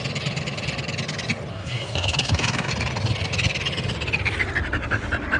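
Black Labrador panting with its mouth open.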